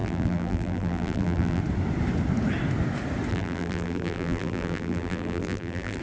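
Loud, steady noise of wind buffeting the microphone over breaking surf, strongest in the low end.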